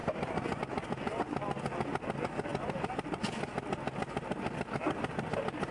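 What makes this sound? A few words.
engine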